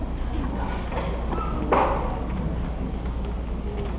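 Hard-soled footsteps clicking on a tile floor in a large hall, with one brief louder noise about two seconds in.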